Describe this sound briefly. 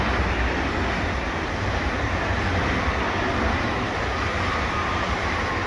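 ICE high-speed electric train passing close along the platform track.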